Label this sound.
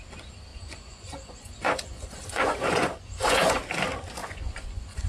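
wooden poles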